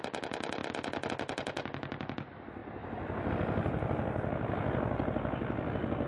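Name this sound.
rotary cannon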